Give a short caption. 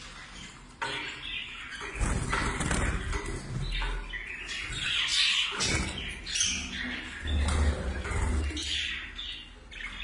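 Caged budgerigars chattering and squawking in irregular bursts of high warbling calls.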